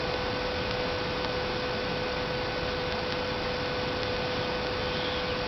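Steady electrical hum with one constant tone over an even hiss, at an unchanging level; the tone cuts off shortly before the end.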